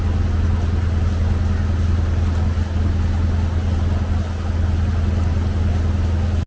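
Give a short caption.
The Pancar Mas II river boat's engine running at a steady cruising speed, a loud, even low drone with a deep hum under it, heard aboard.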